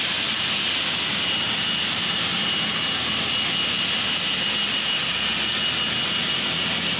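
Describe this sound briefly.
Jet turbine noise from a Boeing 777-240ER on the ramp: a steady loud rush with a thin high whine over it. Underneath runs a lower engine hum that shifts pitch a few times.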